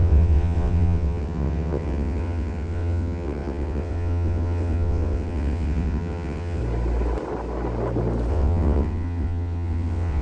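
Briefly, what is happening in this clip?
Low, steady rumble of a ship's engine, with a rushing haze of wind and water noise over it.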